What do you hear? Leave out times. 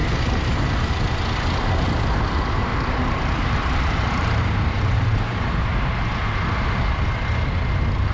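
Continuous city street traffic from cars and buses on a busy avenue, heard from a moving camera, with a steady low rumble of wind on the microphone.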